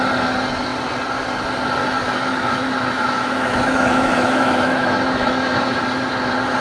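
Vitamix Ascent A3500 blender running at full speed (setting 10), a steady whir with a constant hum, blending black bean soup. It is running long on high so that the friction of the blades heats the soup.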